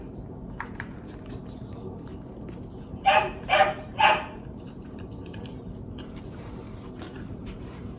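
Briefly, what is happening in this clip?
A dog barking in short bursts.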